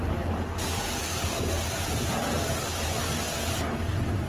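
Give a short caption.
Carpet extraction wand working carpet.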